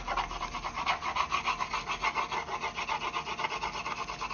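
Wax crayon scratching across paper in quick, even back-and-forth strokes as a large area is shaded in.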